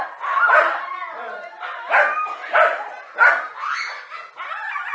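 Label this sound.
dog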